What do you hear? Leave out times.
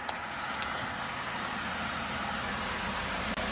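1982 Pontiac Trans Am's V8 through an Edelbrock SDT exhaust, rumbling as the car drives up at low speed and grows louder as it pulls alongside.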